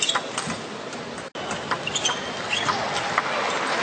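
Table tennis rally: the ball clicks off the rackets and table, with short squeaks of shoes on the court floor, over the hall's background noise.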